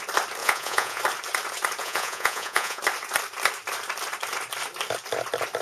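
Audience applauding in a small room: a dense patter of hand claps that thins to a few scattered claps near the end and then stops.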